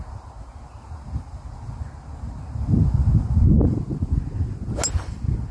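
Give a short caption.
A golf club striking a ball on the fairway.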